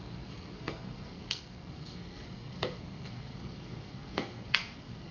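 About six sharp slaps of hands striking forearms and body during a fast solo Filipino martial arts hand drill, coming in loose pairs. A low steady hum runs underneath.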